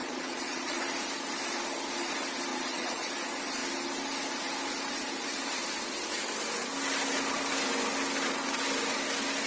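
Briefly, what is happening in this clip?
PET bottle grinder (plastic granulator) running, a steady machine hum under a dense chopping rattle as plastic bottles are fed into its cutting chamber.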